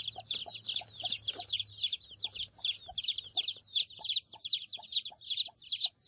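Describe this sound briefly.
A brood of young chicks peeping without a break, a dense chorus of high, falling peeps. Underneath.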